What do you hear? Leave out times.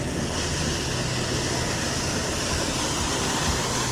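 A passing boat's outboard motor running at speed, a steady low drone.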